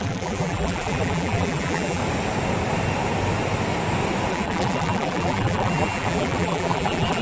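Steady low rumble of city traffic, an even hum with no distinct events.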